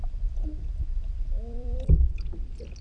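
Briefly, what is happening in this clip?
Bathtub water sloshing, heard muffled through a camera held underwater, as a steady low rumble.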